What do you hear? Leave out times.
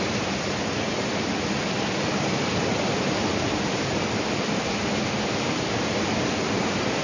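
Heavy thunderstorm rain falling steadily, an even hiss that holds the same level throughout.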